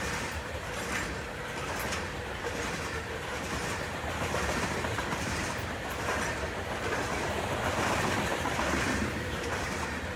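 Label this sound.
freight train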